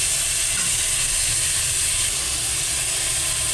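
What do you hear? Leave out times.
Chopped onion, tomato and green chilli sizzling loudly in hot oil in a kadai.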